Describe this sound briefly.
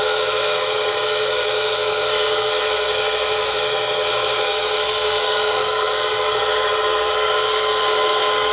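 Two electric linear actuators retracting together, their motors and gearboxes whining steadily.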